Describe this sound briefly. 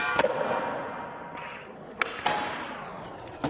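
Skateboard wheels rolling on smooth concrete, broken by several sharp clacks of the board popping, landing and striking the rail.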